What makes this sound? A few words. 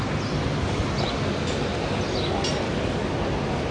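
bird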